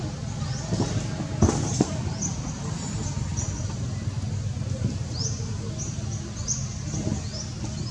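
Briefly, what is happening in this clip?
Birds chirping.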